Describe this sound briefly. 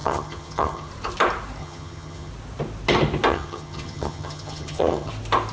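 Irregular light clicks and knocks of metal lock parts being handled and screwed into place while fitting a rim cylinder (Yale-type) lock.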